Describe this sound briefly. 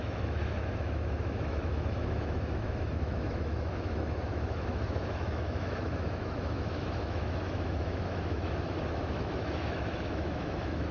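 A boat engine droning steadily, mixed with wind and water noise.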